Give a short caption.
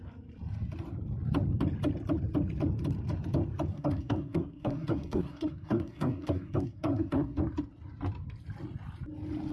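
Gillnet being hauled in by hand over the gunwale of a wooden outrigger boat: quick knocks and rustling of wet mesh and rope against the hull, on a low rumble.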